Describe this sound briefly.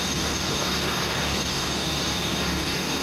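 VDF DUS 800 CNC lathe running under a test program, spindle and slide drives working: a steady machine hum with a few constant whining tones.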